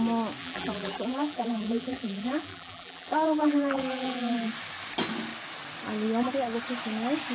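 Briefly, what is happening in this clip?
Chicken pieces frying and sizzling in a karahi, stirred with a metal spoon that scrapes and clicks against the pan. A voice talks over it on and off for the first two-thirds.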